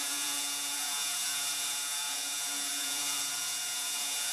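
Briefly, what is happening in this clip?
CNC 3018 desktop router engraving laminate flooring with a V-bit.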